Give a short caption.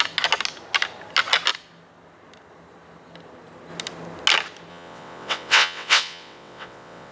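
Squirrel moving through dry leaf litter: bursts of quick crunching rustles, each a run of a few hops, with pauses in between.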